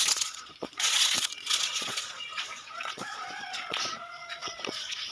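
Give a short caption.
Footsteps swishing and crunching through tall grass and weeds.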